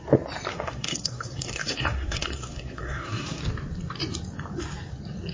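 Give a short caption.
Close-miked wet chewing of cheesy, creamy instant noodles and fried egg, with scattered small clicks of chopsticks against a glass dish.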